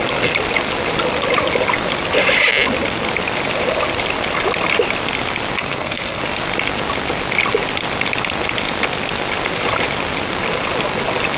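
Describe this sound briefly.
Underwater sound picked up by a submerged camera over a coral reef: a steady hiss of water dotted with many small crackles and clicks.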